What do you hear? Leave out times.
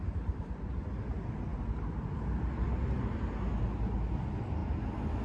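Road traffic noise.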